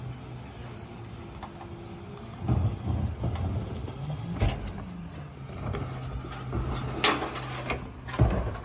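Mack Granite garbage truck's diesel engine idling behind its Heil rear-loader body, its pitch rising and falling once midway. Several sharp knocks and bangs come as a wheeled trash cart is tipped and knocked against the rear hopper.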